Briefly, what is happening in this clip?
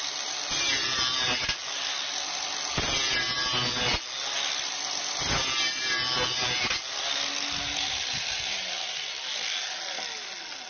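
Angle grinder with an abrasive disc grinding the edge of a sheet-metal plate, in repeated bursts as the disc bites and lifts off.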